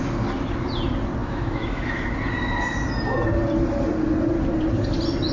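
Steady, low distant city rumble with a hum, like heavy traffic or rail, under a few faint high bird chirps.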